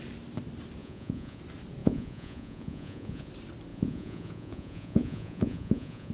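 Felt-tip marker writing on a whiteboard: a string of short strokes and light taps as figures are written, a few of them louder a little past the middle and near the end.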